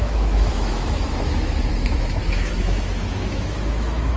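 Wet city street ambience: a steady low rumble of traffic with an even hiss over it.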